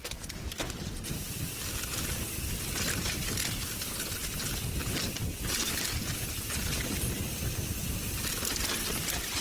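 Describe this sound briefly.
Mountain bike ridden fast over a dirt forest trail: tyres rolling and crunching over dirt and leaves, with the bike rattling and clicking over bumps and wind rumbling on the microphone.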